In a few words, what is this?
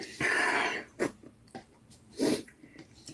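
breathing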